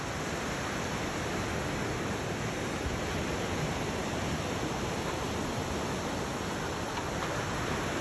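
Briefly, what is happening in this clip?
Ocean surf breaking and washing ashore: a steady rush of noise.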